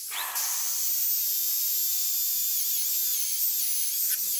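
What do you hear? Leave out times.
Corded electric drill boring into an old white mahogany fence post.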